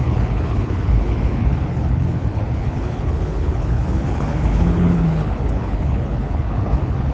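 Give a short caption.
Road traffic on a busy city street: the steady low rumble of passing cars, vans and lorries.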